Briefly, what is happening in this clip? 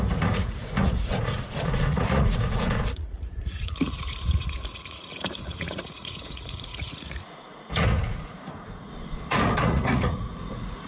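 Clatter and knocks of metal camp-cooking gear being handled and set out.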